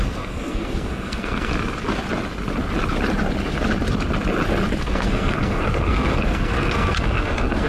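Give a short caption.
Mountain bike riding down a dirt trail: tyres rolling and the bike rattling over the ground, with wind rushing over the microphone and a few sharp knocks.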